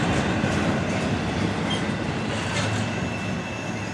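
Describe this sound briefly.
Double-stack intermodal container well cars rolling past on steel rails: a steady, loud rumble of wheels and rail joints with clickety-clack.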